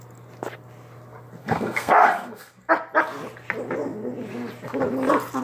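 Small dogs play-fighting: a loud bark about one and a half seconds in, then a run of growls and short barks.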